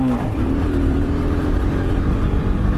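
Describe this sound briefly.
Honda Africa Twin's V-twin engine pulling uphill on a dirt road, its revs rising and falling over and over as the throttle works. The rider reports ignition trouble that leaves it low on power and response, which he hopes is just worn spark plugs.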